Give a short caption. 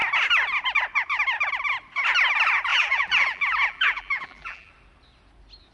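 A flock of jackdaws calling.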